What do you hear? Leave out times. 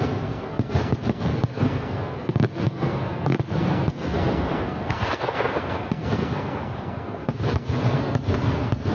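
Daytime fireworks.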